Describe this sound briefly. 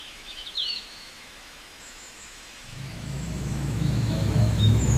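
Small birds chirping and twittering in short, repeated calls over a steady low hum.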